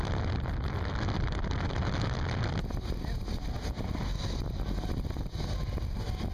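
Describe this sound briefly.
Car driving, heard from on board: engine running with wind noise on the microphone.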